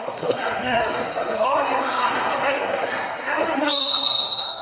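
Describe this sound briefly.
A handball bouncing on a sports-hall floor during play, under loud shouting from players and spectators, echoing in the large hall.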